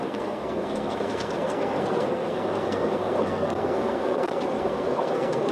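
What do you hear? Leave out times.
Steady mechanical noise inside a city bus, its engine running.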